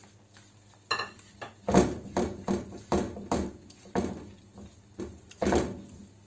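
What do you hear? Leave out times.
Silicone spatula stirring thick white sauce with melting cheese in a nonstick pan.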